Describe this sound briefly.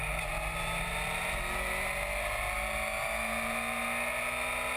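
Yamaha FZ1's inline-four engine running at speed. Its note rises and falls with the throttle through the bends.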